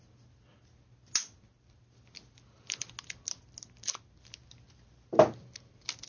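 A plastic ration packet being crinkled and torn open by hand: a sharp crack, then a run of quick crackles, and a louder thump about halfway through, over a faint low hum.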